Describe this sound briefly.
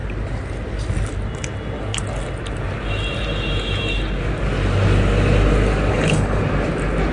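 Fingers mixing rice and curry on a steel plate, with soft chewing and scattered small clicks.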